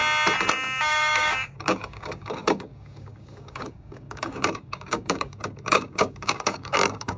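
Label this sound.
fire alarm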